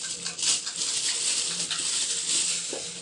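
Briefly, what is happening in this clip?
Plastic bag crinkling as lumps of jaggery are worked out of it, with a few light knocks of the lumps dropping into a metal kadai.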